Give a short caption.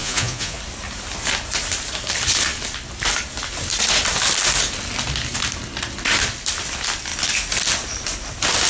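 Irregular crinkling and rustling in uneven bursts.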